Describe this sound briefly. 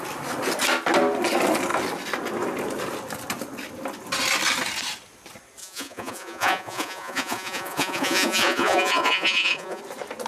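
Skateboard wheels rolling and rattling over a concrete floor, with sharp clacks and knocks throughout, in several runs split by short pauses.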